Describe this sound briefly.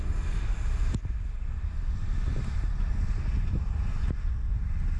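Wind buffeting the microphone in a heavy low rumble, over the steady distant running of a White 100 tractor pulling a cultimulcher.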